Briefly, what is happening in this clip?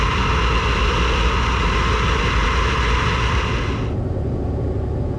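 Beechcraft Bonanza's six-cylinder engine and propeller droning steadily in the cockpit.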